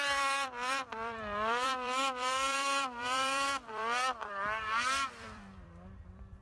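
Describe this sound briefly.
Snowmobile engine revving hard under throttle, its pitch rising and falling as the throttle is worked, with several brief dips when it is let off.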